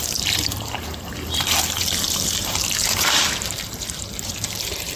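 Water trickling and pouring onto soil as freshly planted saplings are watered, swelling briefly about three seconds in.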